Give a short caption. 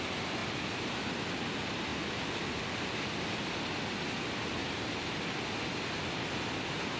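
A waterfall swollen with muddy flash-flood water pours over rock ledges in a loud, steady rush of water noise.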